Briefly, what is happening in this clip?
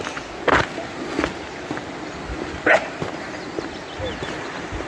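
A dog barking.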